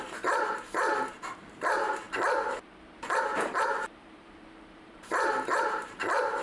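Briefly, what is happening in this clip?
A large dog barking repeatedly in three quick runs of sharp barks, with short pauses between the runs.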